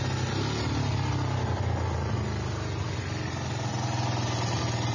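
Yamaha FZs single-cylinder air-cooled engine running steadily, circulating engine-flush additive through its old oil before an oil change.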